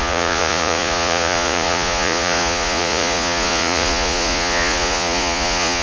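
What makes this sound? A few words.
river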